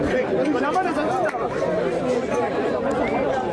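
Chatter of several people talking over one another at once, no single voice standing out.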